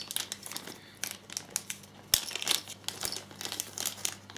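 Thin clear plastic parts bag crinkling in the hands as it is handled and emptied, with irregular small crackles and one sharper click about halfway through.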